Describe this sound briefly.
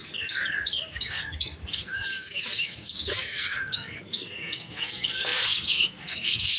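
Small birds chirping and twittering faintly.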